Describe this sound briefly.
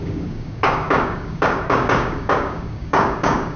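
Chalk tapping and scraping on a chalkboard while words are written: a quick, irregular series of sharp taps.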